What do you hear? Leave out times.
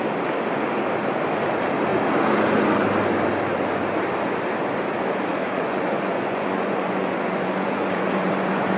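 KiHa 120 diesel railcar under way, a steady rushing rumble of wheels on track.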